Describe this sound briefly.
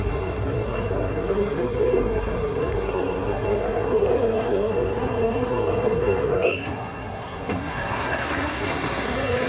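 LG Direct Drive washing machine's direct-drive motor turning the drum in the service test mode, a whine that glides slowly up and down in pitch over a steady low hum.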